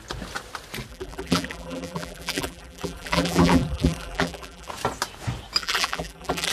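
Rustling and scraping as a person climbs down through a narrow concrete opening filled with dry leaves, clothing and a backpack brushing the walls, with irregular knocks and small clinks of gear. The loudest bump comes about three and a half seconds in.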